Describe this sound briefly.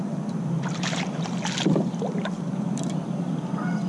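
Small catfish splashing and thrashing at the water's surface beside the boat as it is hand-lined in, heard as a few short, scattered splashes and knocks.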